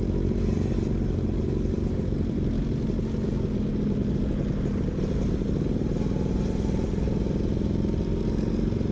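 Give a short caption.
Vespa PX 150's single-cylinder two-stroke engine running through a DRC Victory racing exhaust, its revs climbing and falling, with a few sudden drops in pitch.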